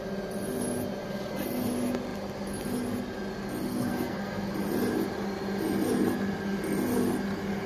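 3E659 drill-grinding machine running: a steady machine hum with a high-pitched pulse about once a second, and the grinding wheel working on a drill bit, rougher from about four and a half seconds in.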